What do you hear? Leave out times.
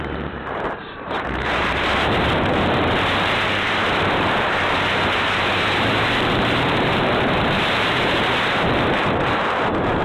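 Wind rushing hard over the microphone of a camera riding on a flying RC model plane, mixed with the model's motor.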